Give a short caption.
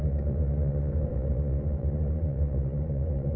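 Steady low rumble of engine and tyre noise heard from inside a vehicle driving along a highway, unchanging throughout.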